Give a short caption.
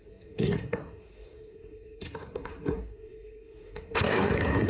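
Sencan 220 V electric demolition hammer with a 17 mm chisel bit, test-run on a board in short bursts.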